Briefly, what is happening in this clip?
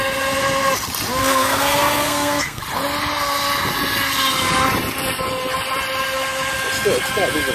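Feilun FT012 RC racing boat's brushless motor whining at speed: a steady high-pitched tone that dips and returns several times as the boat slows and speeds up again.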